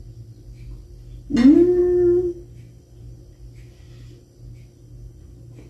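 A woman's closed-mouth "mmm" of enjoyment while chewing a mouthful of food: one hummed tone about one and a half seconds in, rising in pitch and then held for about a second.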